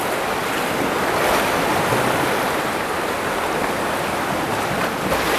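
Sea swell surging and breaking against shoreline rocks: a steady wash of surf that swells louder near the end.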